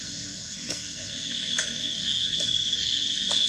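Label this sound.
insects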